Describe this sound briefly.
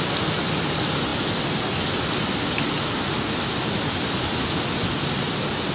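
Tropical-storm wind and heavy driving rain, a steady unbroken rush of noise.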